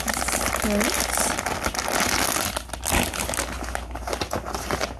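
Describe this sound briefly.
Thin clear plastic packaging bags crinkling and rustling as they are handled: a costume piece is pushed back into one bag.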